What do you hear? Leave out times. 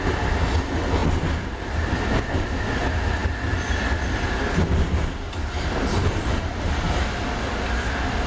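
JFK AirTrain car running along its guideway, heard from inside: a steady low rumble with several steady whining tones from the drive.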